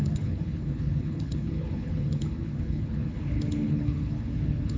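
Computer mouse clicking five times, about a second apart, each click a quick press-and-release pair, over a low steady hum.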